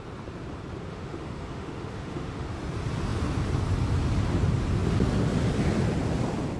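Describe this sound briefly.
Ocean surf washing onto a beach.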